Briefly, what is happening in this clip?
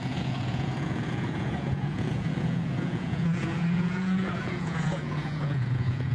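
Small vehicle engine running under way.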